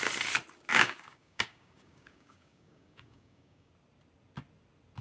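A tarot deck riffle-shuffled by hand: a dense ruffling of cards for under a second, a shorter second riffle just after, then a sharp click and a few faint taps.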